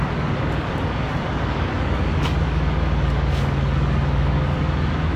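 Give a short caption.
A steady low machine drone with a constant hum and no change in pitch, and a few faint light ticks over it.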